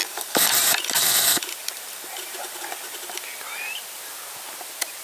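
Close rustling with several sharp clicks for about a second, like the camera or clothing being handled, then a short rising chirp about four seconds in.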